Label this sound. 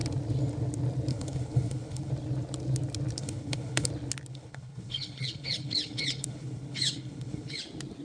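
wood fire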